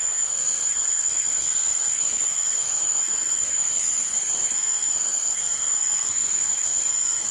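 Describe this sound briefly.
A loud, steady, high-pitched whine with a fainter lower tone beneath it, over a constant hiss.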